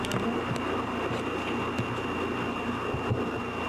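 Steady background hiss and low hum with a faint, thin high whine, the noise floor of a covert-camera recording, with a couple of faint clicks.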